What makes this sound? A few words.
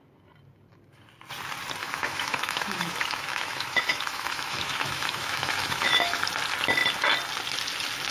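frying food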